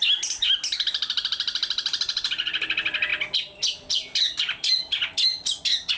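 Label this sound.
songbird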